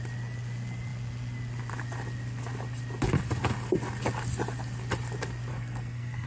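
A few footsteps and knocks from a person moving between field stones on rough ground, loudest about halfway through, over a steady low hum.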